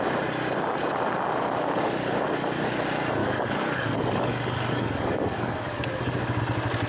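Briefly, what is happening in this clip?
Engine of a small off-road vehicle running as it travels along a rough gravel trail, over the rumble of tyres and road noise.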